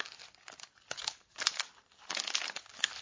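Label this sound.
cellophane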